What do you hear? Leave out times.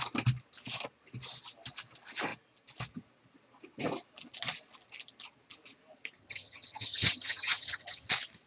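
A cardboard trading-card box being torn open and its foil-wrapped card packs pulled out and handled.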